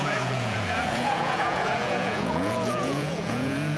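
Several folkrace cars racing on a gravel track, their engines revving, the pitch falling and rising again as the drivers lift off and accelerate through a bend.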